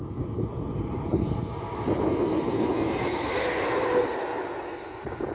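SNCF BB 26000-class electric locomotive running light past at close range: a rush of wheel and motor noise that builds to its loudest about two and a half to three and a half seconds in, then fades away.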